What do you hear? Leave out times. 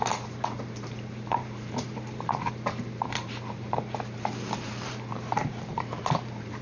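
A Manchester terrier gnawing on a stuffed hoof.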